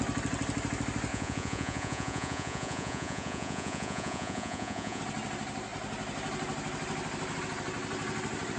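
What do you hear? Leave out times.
1977 John Deere 300 garden tractor's single-cylinder, air-cooled Kohler K341AQS engine idling steadily, cold and not yet run up past idle.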